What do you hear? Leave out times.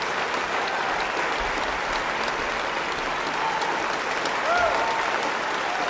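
Long, steady applause from a concert audience and the orchestra on stage.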